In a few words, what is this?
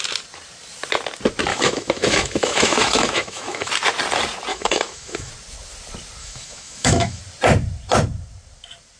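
hammering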